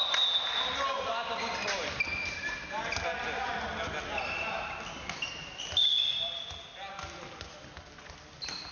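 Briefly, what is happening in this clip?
Handball play on a sports-hall floor: the ball bouncing, sneakers giving short high squeaks, and players shouting, all echoing in the hall.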